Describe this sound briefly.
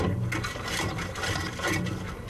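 Sewer inspection camera's push cable and camera head working through a drain pipe: irregular knocks, clicks and short scraping rubs over a steady hiss.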